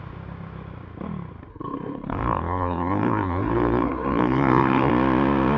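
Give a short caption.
450cc four-stroke dirt bike engine ridden hard, the revs climbing and falling as the throttle is opened and shut.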